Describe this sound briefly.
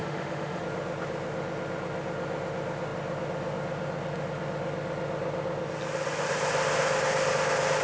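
Steady drone of the ferry MV Armorique's shipboard machinery and ventilation on the open deck, a low hum with several steady tones.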